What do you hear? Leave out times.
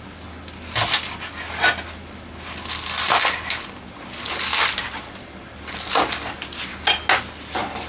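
Kitchen knife cutting green onions on a plastic cutting board.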